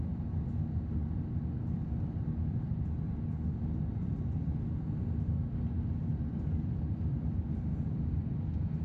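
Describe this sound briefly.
Intercity bus cruising at highway speed, heard from inside the passenger cabin: a steady low rumble of engine drone and road noise with a constant hum.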